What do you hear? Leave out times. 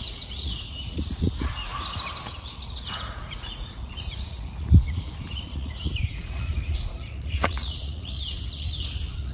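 Songbirds chirping, with scattered low knocks of handling.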